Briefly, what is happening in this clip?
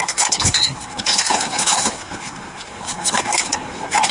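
Metal spoon clinking and scraping against a stainless steel bowl as a fried onion and bacon filling is scooped out, coming in several quick bursts of clicks.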